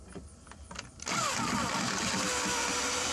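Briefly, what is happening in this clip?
Cordless drill backing screws out of caster-wheel mounting plates on a wooden board.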